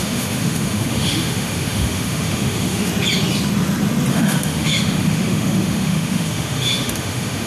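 Birds chirping in short, high calls every second or two, over a low steady hum.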